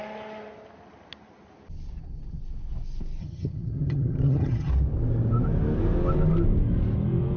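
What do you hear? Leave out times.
Honda Accord Sport 2.0T's turbocharged four-cylinder accelerating hard down a drag strip, heard from inside the cabin with revs climbing again and again.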